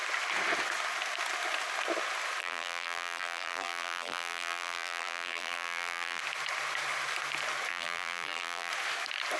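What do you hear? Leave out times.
Steady rain falling: a constant hiss with many irregular sharp ticks of individual drops.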